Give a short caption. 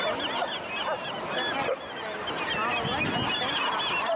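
A large flock of western gulls calling over one another, a dense chorus of overlapping squawks and cries.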